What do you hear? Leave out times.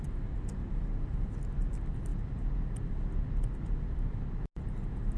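Steady low rumble of classroom room noise with faint light ticks of a stylus on a tablet screen as handwriting is added.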